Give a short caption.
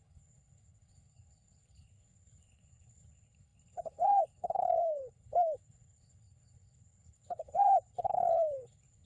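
Spotted dove cooing.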